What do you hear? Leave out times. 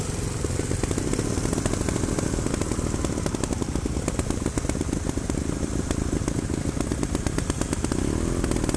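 Trials motorcycle engine running at low revs, the revs rising and falling now and then.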